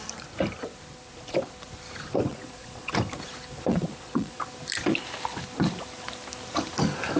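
Small waves lapping and slapping against a boat hull, a soft knock roughly every second, with a faint steady hum under it.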